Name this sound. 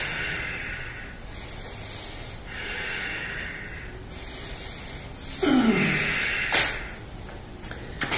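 breathing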